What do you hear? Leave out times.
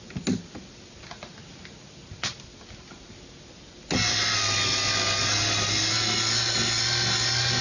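A few light clicks.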